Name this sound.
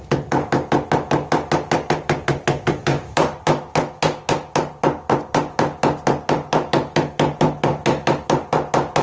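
mallet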